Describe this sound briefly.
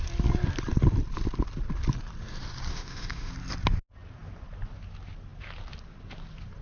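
Footsteps on dry leaf litter.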